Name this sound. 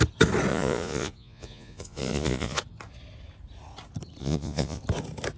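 cardboard box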